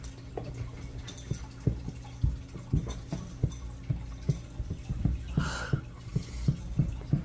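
Basset hound mix puppy moving about on a sofa blanket: soft, irregular thumps and taps, a couple a second, with one short breathy huff about five and a half seconds in.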